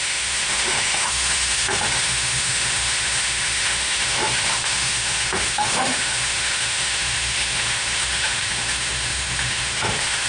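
Fried tofu, garlic chives and sliced sausage sizzling in mayonnaise in a frying pan while being stirred with chopsticks, with a few light knocks of the chopsticks and pan along the way.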